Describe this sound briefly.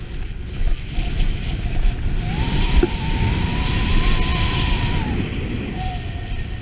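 Snowboard sliding and carving over snow at speed, its edge scraping unevenly, with wind buffeting the body-mounted camera microphone and a low rushing rumble.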